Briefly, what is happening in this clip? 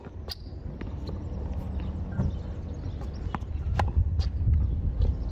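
Tennis ball being hit with a racket and bouncing on the court during ball-machine practice.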